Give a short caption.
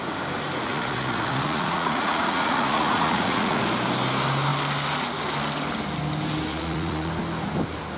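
A Trolza-5265.08 'Megapolis' trolleybus pulling in to a stop, over the steady noise of tyres and passing traffic on a snowy road.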